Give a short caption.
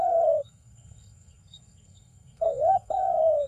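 Spotted dove cooing.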